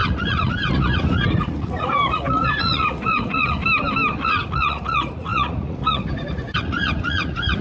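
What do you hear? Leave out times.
Gulls calling.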